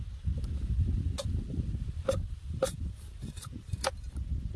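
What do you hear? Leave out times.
Cleaver chopping into a sugarcane stalk and striking a wooden board: a series of sharp knocks.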